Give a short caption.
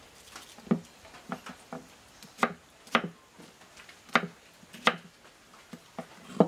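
Kitchen knife cutting rose apples on a wooden chopping board.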